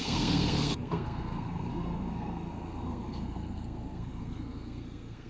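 Passenger jeepney's engine passing close on a dirt road, then steady low vehicle and road noise after a cut about a second in.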